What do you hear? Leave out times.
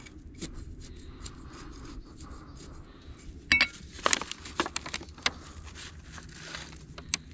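Scattered small clicks, scrapes and rustles of handling.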